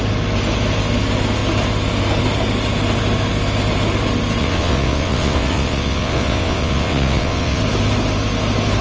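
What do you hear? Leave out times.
Tractor engine running steadily under load while powering a John Deere 327 small square baler baling hay, heard from inside the cab. The baler's machinery runs along with it under a constant low hum.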